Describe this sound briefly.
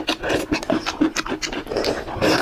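People eating close to the microphone: chewing and smacking with many quick clicks, and chopsticks tapping on plates and bowls.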